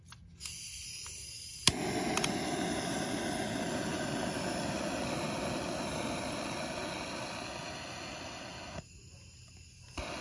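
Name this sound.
butane torch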